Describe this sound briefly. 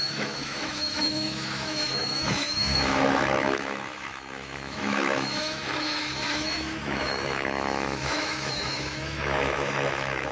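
Electric RC helicopter in flight (TSA 700-e with an Align 800MX brushless motor and 690 mm main blades at about 2040 rpm head speed): a steady high motor and gear whine over the beating rotor blades, growing fainter and louder as it flies back and forth.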